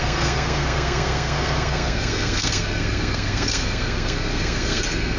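Steady low mechanical hum of a motor yacht's on-board machinery running at the dock, with a thin steady whine joining about two seconds in and a few faint clicks.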